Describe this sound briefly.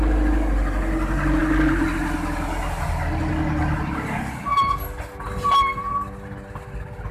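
Motor vehicle running close by.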